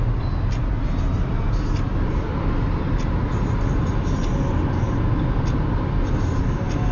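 Steady tyre and road noise with engine hum, heard inside a car's cabin at highway speed.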